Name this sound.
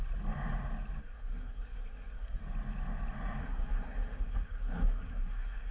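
water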